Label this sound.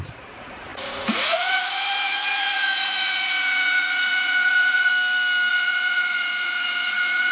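router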